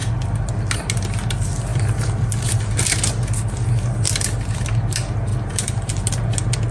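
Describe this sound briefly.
Irregular crisp rustling and light clicks as spring roll pastry and the parchment paper under it are handled and folded by gloved hands, over a steady low hum.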